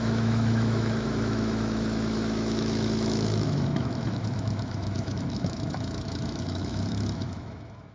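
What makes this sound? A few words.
aircraft engine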